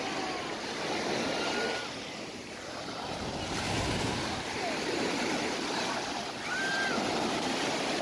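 Sea surf: waves breaking and washing up the beach, the rush swelling and fading over a few seconds at a time.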